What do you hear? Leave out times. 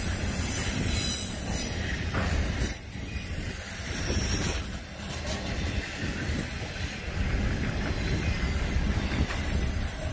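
Freight train rolling past: a steady rumble of steel wheels on rail.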